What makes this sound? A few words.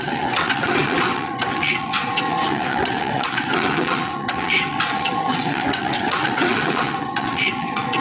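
forging press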